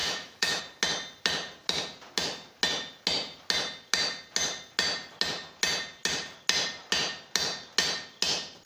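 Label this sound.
hammer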